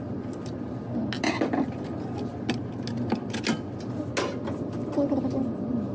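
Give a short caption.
Sharp metallic clicks and clinks of a screwdriver and hands on the sheet-metal shield of a Dell Inspiron 24 5000 all-in-one PC.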